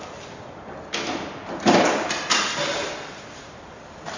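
A few knocks and clatters, loudest about two and two and a half seconds in, then a short rustling sound near the end.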